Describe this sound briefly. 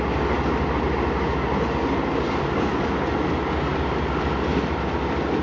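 A pair of GE B23-7 diesel locomotives, each with a twelve-cylinder FDL engine, running as they roll slowly past.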